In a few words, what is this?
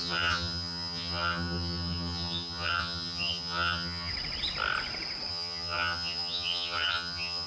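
toucan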